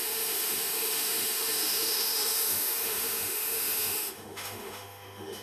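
Tormek sharpening machine running while an S35VN steel folding-knife blade is drawn slowly across its spinning hard felt wheel in a deburring pass. A steady motor hum sits under the hiss of steel rubbing on felt, and the hiss drops away about four seconds in as the blade comes off the wheel.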